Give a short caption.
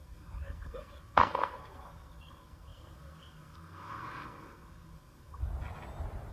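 Audio from a lion-attack video playing faintly in the room: three sharp rifle shots.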